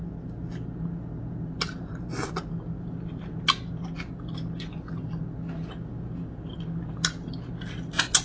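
Eating boiled crawfish close to the microphone: shells cracked and peeled apart by hand, and chewing, heard as scattered short sharp cracks and clicks, several in quick succession near the end, over a faint steady low hum.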